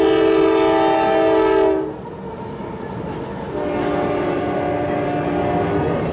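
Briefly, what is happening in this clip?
Freight locomotive air horn, a multi-note chord, sounding repeatedly as a CSX GE AC4400CW approaches.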